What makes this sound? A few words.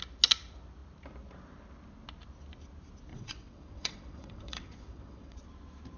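model car parts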